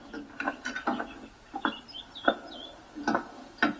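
Scattered light knocks and clicks as a soldier climbs into an open military vehicle and handles its steering wheel, with a few faint high bird chirps about two seconds in.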